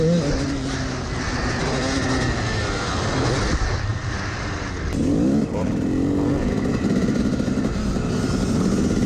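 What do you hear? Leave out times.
Yamaha YZ250 two-stroke single-cylinder dirt bike engine under hard riding: revs climb and drop again and again as the rider works the throttle and gears.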